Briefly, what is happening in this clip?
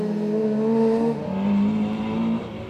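Race car engines revving hard through slalom gates, the pitch repeatedly climbing and dropping as the cars accelerate, lift off and change gear, with sharp cracks in between. The first part is a Lancia Delta S4 rally car.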